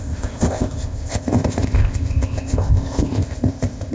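Fingers tapping and pressing on the bottom of an upturned blue plastic mould, the plastic clicking and knocking irregularly several times a second, to loosen a dried mud-dirt shape that is stuck inside. A low rumble runs underneath.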